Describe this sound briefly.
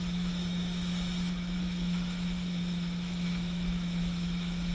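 Jet ski engine running at a steady cruising speed over the rush of water.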